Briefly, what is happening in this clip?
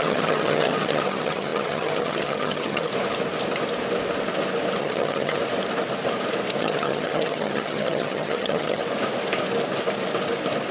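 Heavy rain falling on a window and its ledge.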